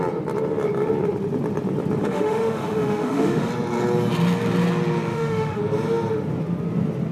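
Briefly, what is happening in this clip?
Rally car engines running at idle in a paddock, a Mitsubishi Lancer Evolution and a Subaru Impreza among them.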